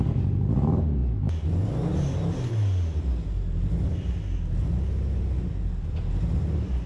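Nissan 240SX's swapped Japanese-market SR20DET turbocharged four-cylinder, a cold start just caught, revved up and back down twice and then settling into a steady idle.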